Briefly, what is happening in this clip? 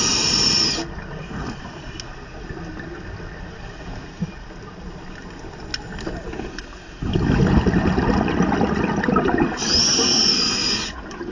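Underwater scuba breathing through a regulator.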